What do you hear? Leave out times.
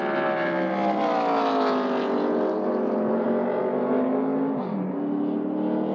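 ARCA stock car V8 engines running at speed, several engine tones at once.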